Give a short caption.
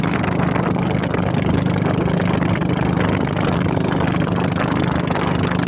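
A small boat's engine running steadily at speed, a constant hum, with water rushing and splashing along the hull as it cuts through waves.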